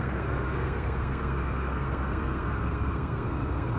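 Mitsubishi Fuso FM truck's diesel engine running close by, a loud steady low drone.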